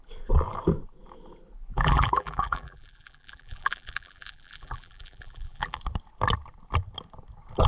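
Water sloshing and gurgling, with several louder splashes, the loudest about two seconds in. A few sharp clicks come about six seconds in.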